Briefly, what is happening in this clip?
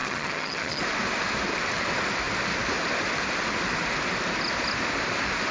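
River water flowing steadily.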